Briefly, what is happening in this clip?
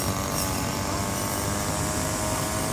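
Engine-powered brushcutter running continuously while cutting tall grass, its engine pitch wavering up and down with the load, with a few brief sharp ticks.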